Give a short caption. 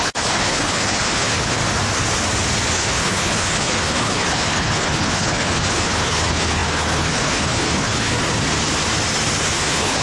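Steady hiss of rain and traffic on wet roads.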